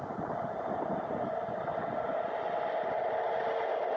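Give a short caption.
Škoda-built class 181 electric locomotive hauling a train of tank wagons as it approaches. The rumble of the train grows steadily louder.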